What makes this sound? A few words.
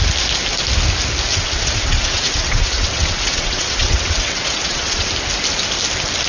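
rain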